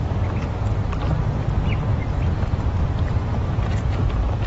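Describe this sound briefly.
Ducklings peeping now and then, short high cheeps scattered through, with light ticks and taps of bills pecking, over a steady low hum.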